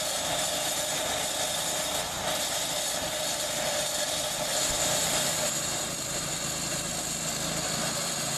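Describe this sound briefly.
Walk-behind asphalt cutting saw with a small engine running steadily as its blade cuts along the road surface.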